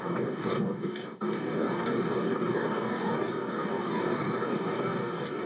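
Steady rushing wind noise on the camera's microphone during a hang glider flight in high wind, heard through a TV speaker, with a brief dropout about one and a half seconds in.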